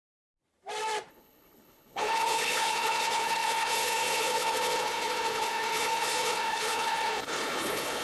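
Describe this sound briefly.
The cracked whistle of Nickel Plate Road No. 587 steam locomotive.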